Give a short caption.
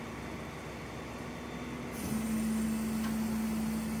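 A motor or engine running steadily with a constant hum, swelling a little in places.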